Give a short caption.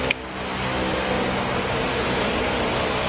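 Steady machine noise, engine-like, with several steady low hums under a noisy wash.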